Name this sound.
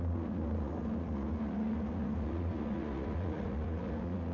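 rock band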